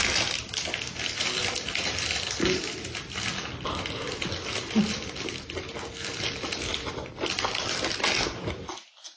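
Crisp lettuce leaves crinkling and crackling in the fingers as they are folded around food, then crunching as the wrap is bitten and chewed. The crackling is a dense, irregular run of small clicks that stops about a second before the end.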